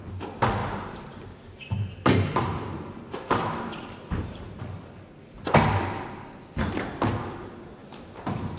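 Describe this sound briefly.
Squash rally.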